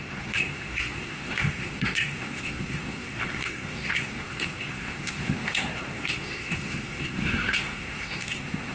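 A person chewing paratha and chicken curry with the mouth close to the microphone: irregular sharp mouth clicks and smacks, about one or two a second.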